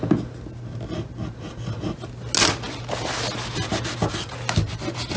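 Bone folder rubbing over a glued cardstock fold to burnish it down: soft, faint scraping, with one sharp tap about two and a half seconds in.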